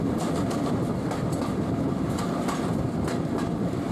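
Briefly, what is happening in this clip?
Passenger carriage of a steam-hauled heritage train running along the line: a steady rumble with wheels clicking over the rail joints, heard at an open carriage window.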